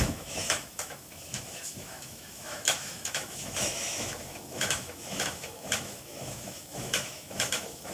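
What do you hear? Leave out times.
A child bouncing on a bed.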